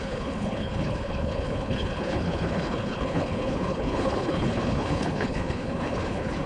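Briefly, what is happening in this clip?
Covered hopper cars of a freight train rolling past at a steady speed: a continuous rumble and clatter of steel wheels on the rails and joints, with a thin steady squeal from the wheels running through it.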